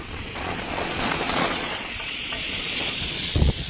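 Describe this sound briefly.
Atomic skis carving and scraping over packed snow during a fast run, with wind rushing over the microphone; the scraping swells and fades with each turn.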